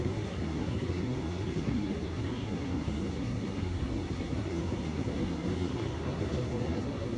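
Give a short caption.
Freight train hauled by an E483 Medway electric locomotive passing through a station at speed.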